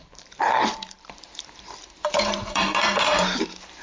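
A metal fork scraping and clinking against a plate as the last bits of food are gathered up, with one loud scrape about half a second in. A longer, louder mouth noise from eating follows near two and a half seconds in.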